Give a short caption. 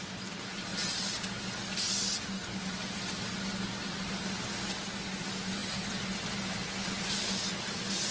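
Automatic cone-winding machine running with a steady hum, with several short bursts of air hiss.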